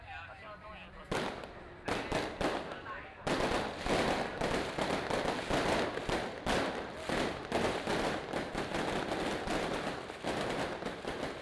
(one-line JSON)
{"title": "Jianggong Rd., 大甲區大甲里 - Walking on the road", "date": "2017-03-24 15:10:00", "description": "Temple fair market, Fireworks and firecrackers", "latitude": "24.35", "longitude": "120.62", "altitude": "61", "timezone": "Asia/Taipei"}